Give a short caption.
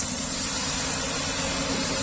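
Hyundai R210W-9S wheeled excavator's diesel engine running steadily while it digs, with a steady hiss over the engine hum.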